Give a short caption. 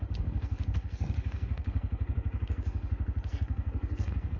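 Steady low rumble of a car, heard from inside it.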